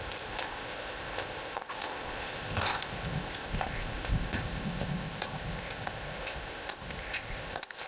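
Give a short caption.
A cleaver chopping raw blue crab on a wooden chopping board: irregular sharp knocks and cracks as the blade cuts through shell and strikes the wood.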